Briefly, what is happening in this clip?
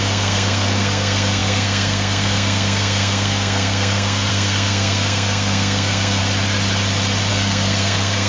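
John Deere 4555 tractor's six-cylinder diesel running at a steady, even speed while pulling a disk through corn stalks, a constant low drone with no change in pitch or level.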